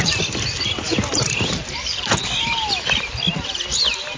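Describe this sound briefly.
Irregular light knocks and slaps of freshly caught small fish flapping on a wooden boat floor, with the rustle of a fishing net being picked apart by hand.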